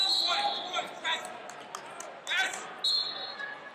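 Shouts from coaches and onlookers in a large echoing hall during a wrestling match, with several sharp thuds and a few short high squeaks.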